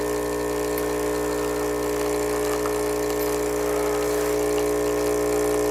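Nespresso Citiz capsule machine's vibratory pump running steadily with a loud, even hum as it pushes water through the capsule to brew a lungo.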